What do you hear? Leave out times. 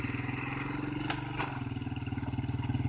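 ATV engine running steadily while the quad sits hung up in mud.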